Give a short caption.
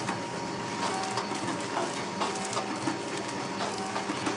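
DXDF500 automatic powder sachet packing machine running: a steady dense clatter of clicks and knocks from its mechanism.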